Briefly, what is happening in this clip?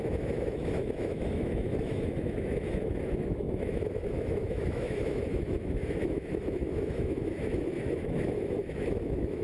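Loud, steady rumble of wind rushing over an action camera's microphone as the skier runs downhill at speed.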